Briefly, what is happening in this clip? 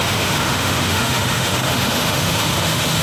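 Steady low background rumble with an even hiss, like distant engines or machinery, with no distinct events.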